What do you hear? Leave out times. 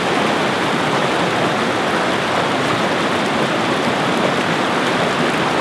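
Stream water rushing steadily over low rock ledges of a small woodland cascade, a loud even rush with no change.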